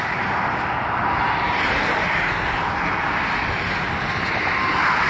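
Steady rush of fast-moving freeway traffic, cars and their tyres going past at speed, swelling slightly as individual vehicles pass.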